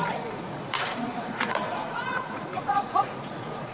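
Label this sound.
baseball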